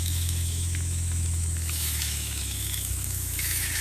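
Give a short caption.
Seasoned yellowtail fillets sizzling steadily in a small frying pan over a gas burner.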